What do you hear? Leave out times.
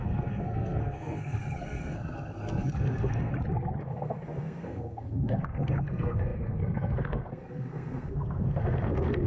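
Scuba diver's regulator breathing heard underwater.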